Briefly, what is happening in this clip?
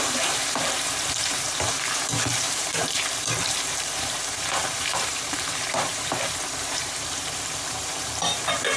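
Sliced red onions frying in hot oil in a wok, a dense sizzle that is loud as they go in and fades steadily. A metal spatula stirring them gives scattered scrapes and taps against the pan.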